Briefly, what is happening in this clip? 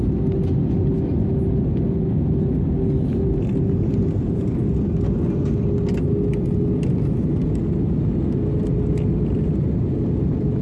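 Steady jet engine and airflow noise inside the cabin of an Airbus A320-family airliner descending to land, a loud even rumble with a constant hum running through it.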